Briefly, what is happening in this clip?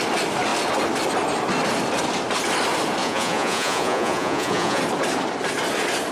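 Freight train wagons rolling over a railway bridge: a steady rumble, with the wheels clattering over the rail joints and now and then a short wheel squeal.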